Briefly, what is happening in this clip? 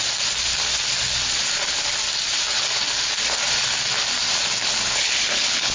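Grass carp steaks, rubbed with salt and turmeric, sizzling steadily in hot vegetable oil in a steel kadai as they are laid in one after another. The sizzle starts suddenly as the first piece hits the oil.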